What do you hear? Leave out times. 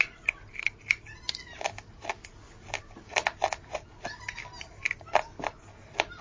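Close-miked crunching and chewing of round crisp biscuits.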